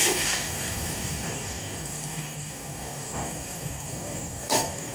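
A metal spoon scrapes once across a steel wok of thick curry, then there is only a faint steady high-pitched insect trill, like crickets. A single sharp clink of the spoon on the wok comes near the end.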